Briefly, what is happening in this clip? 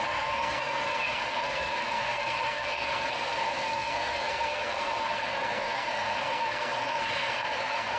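Model train running on a layout.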